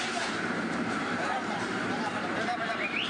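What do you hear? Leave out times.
Busy restaurant-kitchen noise: a steady rushing din with people talking in the background and a few scattered clicks and clatters.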